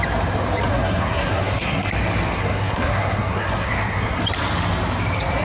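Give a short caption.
Badminton rally.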